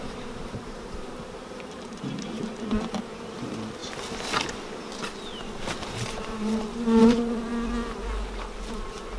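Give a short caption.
Honeybees buzzing around the hive: a steady low hum.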